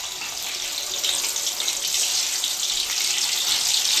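Battered vegetable pieces deep-frying in hot oil: a loud, steady sizzling hiss.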